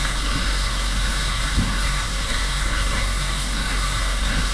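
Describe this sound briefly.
Handheld percussion massager running steadily against the muscles of the lower back: an even motor hum with a fast, regular pulse.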